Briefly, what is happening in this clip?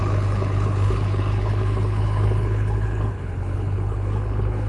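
Diesel engine of a JCB 3DX backhoe loader running under working load.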